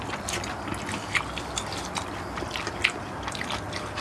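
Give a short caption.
People eating pork-bone stew and spicy stir-fried noodles.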